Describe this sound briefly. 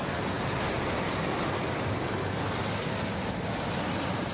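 Storm wind and heavy rain beating on a car, a steady rushing roar heard from inside the cabin, with the car's own low running and road noise underneath.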